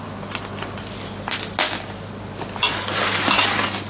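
A cat pouncing at a wand toy on a wooden floor: a few sharp taps about one and a half and two and a half seconds in, then a brief scrabbling scuffle.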